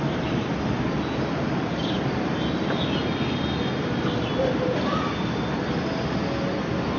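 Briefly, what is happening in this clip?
Steady hum of distant city traffic heard from high above the city, with short, faint high-pitched tones breaking through now and then.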